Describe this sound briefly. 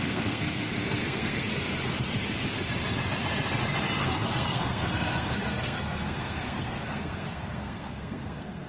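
A freight train's wagons rolling past close by, their steel wheels running on the rails.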